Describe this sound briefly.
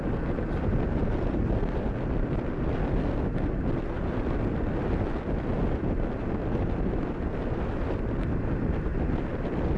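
Steady wind rush buffeting the microphone of a motorcycle riding at speed, with vehicle and road noise underneath.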